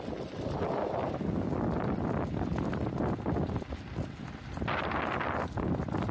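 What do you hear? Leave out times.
Strong wind buffeting the phone's microphone.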